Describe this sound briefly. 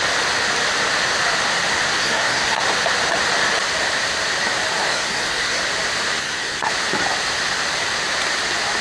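Steady rushing of flowing river water, with scattered sharp clicks and clinks of metal cookware being handled on a small wood-burning box stove.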